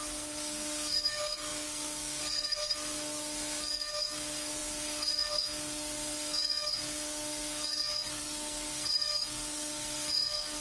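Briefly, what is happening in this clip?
Kennametal Harvi III end mill in a DMG MORI DMU 50 machining center, high-speed milling 1018 steel at 1,000 inches per minute under coolant.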